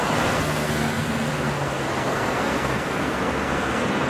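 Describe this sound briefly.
Steady road traffic on a multi-lane city avenue.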